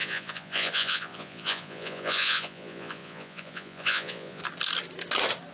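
Stampin' Up! Snail adhesive tape runner drawn over the back of a small cardstock circle in several short raspy strokes, with small clicks and card handling between them.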